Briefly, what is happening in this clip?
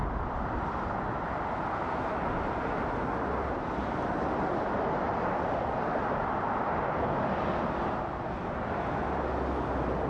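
Steady road traffic: the tyre noise and engines of lorries, vans and cars passing at speed on a dual carriageway, swelling and easing a little as vehicles go by.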